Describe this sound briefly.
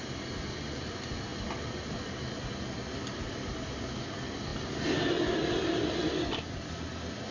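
Restaurant wok burner roaring steadily under a carbon-steel wok during stir-frying, swelling louder in several bursts, with food sizzling and a few sharp clacks of the metal ladle against the wok.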